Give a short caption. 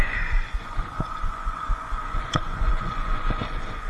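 Muffled low thumps and rubbing of handling noise on a body-worn action camera.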